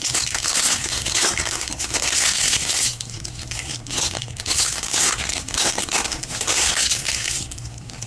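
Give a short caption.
Plastic trading-card pack wrappers crinkling and tearing in irregular bursts as packs are ripped open by hand.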